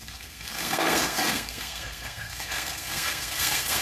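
Clear plastic wrapping of a vacuum-packed cushion crinkling as it is pulled open by hand, with a dog's short whine about a second in.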